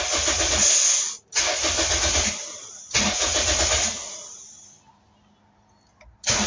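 Starter motor cranking a Toyota 2ZZ-GE 1.8-litre four-cylinder engine in four bursts of about a second each with short pauses between them, the engine not catching.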